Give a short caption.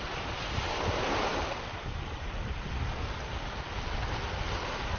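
Strong wind buffeting the microphone over the wash of a choppy sea.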